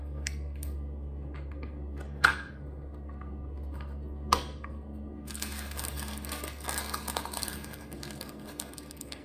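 A few sharp clicks, then small plastic bags of diamond painting drills crinkling and rustling steadily as they are handled, from about halfway through.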